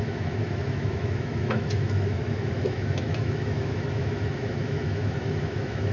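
A steady low mechanical hum, with a few light clicks and taps as a plastic lid is pried off a metal seasoning tin and a spoon goes into the powder.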